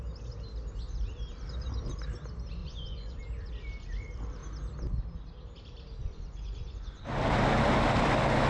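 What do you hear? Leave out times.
Several small birds chirping and singing over a low steady rumble.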